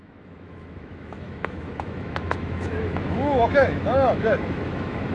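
Outdoor field ambience with wind-like noise growing steadily louder, a few sharp taps about half a second apart around one and a half to two and a half seconds in, and a voice calling out near the end.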